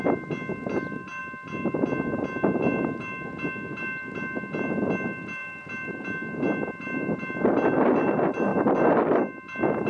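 BNSF diesel locomotive's multi-chime air horn sounding one long chord of several steady notes for about eight seconds, then breaking off.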